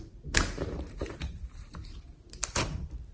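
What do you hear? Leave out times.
Fingers pressing, folding and stretching glossy slime mixed with soft clay: sticky crackling and tearing with many sharp, irregular clicks and pops.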